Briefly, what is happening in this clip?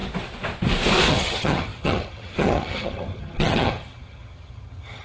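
Belongings being handled by hand and set down: a run of knocks and thumps with rustling.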